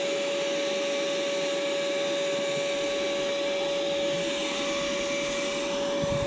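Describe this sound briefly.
Shop-style vacuum cleaner running steadily with a constant whine, supplying the suction for a homemade vacuum fluid extractor that draws engine oil from a generator's dipstick hole into a jar.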